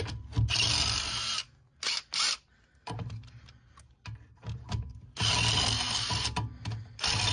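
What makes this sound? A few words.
impact wrench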